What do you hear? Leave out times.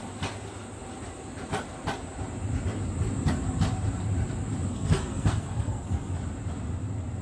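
A Škoda 15T articulated low-floor tram passing close by.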